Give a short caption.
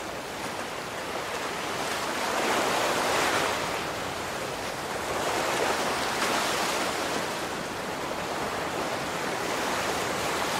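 Ocean surf washing onto a rocky shore.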